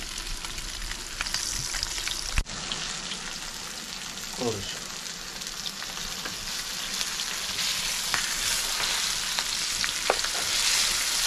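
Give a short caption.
Hot oil sizzling as food fries in an aluminium pan over a wood fire.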